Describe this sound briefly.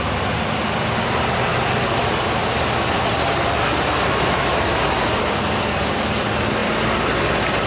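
Lifted off-road 4x4 engine running at low revs while crawling over boulders, with a few sharp knocks as it works over the rocks.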